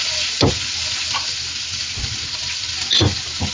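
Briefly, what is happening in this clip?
Butter sizzling in a hot frying pan as flour is stirred into it with a plastic spatula.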